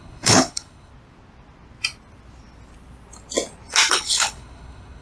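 Manual spring-loaded solder pump firing once about half a second in: a sharp snap with a short rush of air as it sucks molten solder out of a through-hole joint. A few lighter clicks and short rasps follow near the end.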